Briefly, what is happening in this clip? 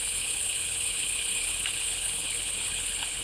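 Steady droning hum with a high hiss, unchanging throughout.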